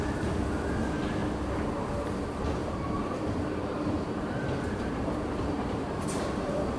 Levent metro station, a week of transit, monday morning - Levent metro station, a week of transit, friday morning
She is there to remind you of the unchangeable pace of the organism of Istanbul. In the metropolitan underground, what surprise would you expect? I decide not to take the metro in the afternoon, I will walk home, get lost and listen elsewhere instead.
1 October 2010, 09:48